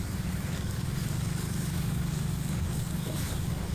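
Small wood fire burning under a whole chicken on a spit, a steady hiss over a continuous low rumble.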